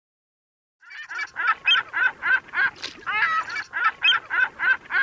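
A rapid run of short pitched calls, roughly three a second, starting about a second in.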